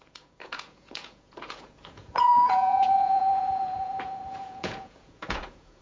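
Two-tone electric doorbell chime, 'ding-dong': a short higher note, then a lower note that rings on and fades over about two and a half seconds. A few soft taps come before it, and two dull thuds near the end.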